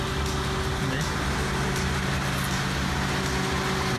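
Honda Pilot SUV's engine running as the vehicle rolls slowly past close by: a steady hum over a low rumble that cuts off suddenly at the very end.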